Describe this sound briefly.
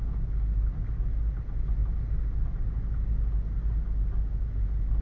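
Steady, muffled low rumble of a Land Rover 90 driving slowly along a rough, wet gravel track, heard from a GoPro mounted on the vehicle's rear, with faint crackling from the tyres on stones.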